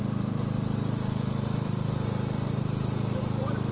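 Riding lawn mower engine running steadily at a constant speed as the mower is driven along.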